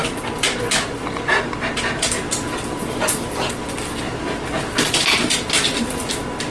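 Pembroke Welsh corgi panting and moving about, with scattered light clicks and scratches, and one sharper click a little past halfway.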